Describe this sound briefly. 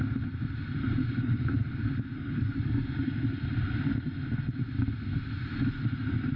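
Dog sled runners sliding over a packed snow trail, a steady loud rumble and hiss carried up through the sled frame, with some wind on the microphone.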